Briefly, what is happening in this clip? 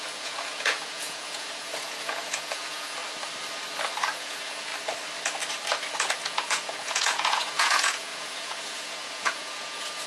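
Scattered clicks, taps and plastic knocks from a screwdriver working on the hard plastic housing of a Proton Inspira's air-conditioning evaporator unit as its clips are freed and its halves separated.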